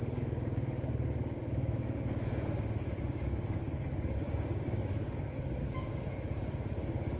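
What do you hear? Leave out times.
Motorbike engine running steadily while riding along a city street, with traffic noise around it and a few short clicks.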